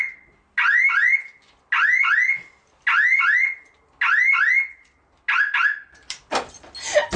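Car alarm going off on a very sensitive car: six groups of two or three quick rising chirps, about one group a second, then it stops.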